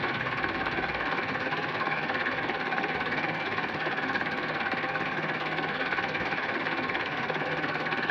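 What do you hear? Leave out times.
Home-movie film projector running with a steady, fast mechanical clatter and whir.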